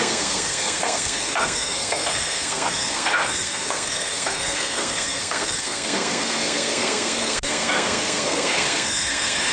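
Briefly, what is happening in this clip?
Braher Medoc table band saw running and cutting through fish.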